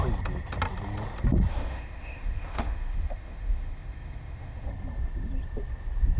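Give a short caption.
Heavy thumps and knocks on a bass boat's carpeted deck as a freshly landed bass is handled and laid on a measuring board.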